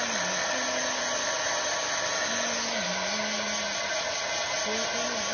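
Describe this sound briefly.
Handheld hair dryer running steadily, blowing a continuous rush of air over a small dog's coat.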